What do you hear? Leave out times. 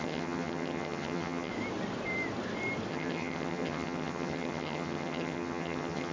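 Mountain river cascades rushing steadily.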